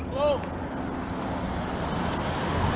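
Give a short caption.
Road traffic: a car driving past on the street.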